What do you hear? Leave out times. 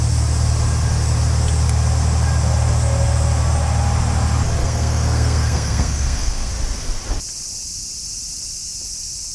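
Cicadas droning in a steady, high-pitched summer chorus.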